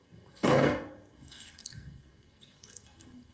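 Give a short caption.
Water splashing and dripping as wet sliced fennel is lifted by hand out of a glass bowl of water and dropped into a plastic salad spinner basket.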